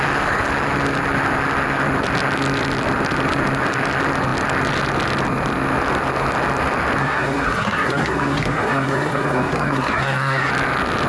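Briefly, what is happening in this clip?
GWS Beaver RC plane heard from its onboard camera in flight: the Mega 16/15/8 electric motor spinning an APC Slow Flyer 10x7 propeller at a steady throttle, a low propeller hum with a thin higher tone over it, and wind rushing over the microphone.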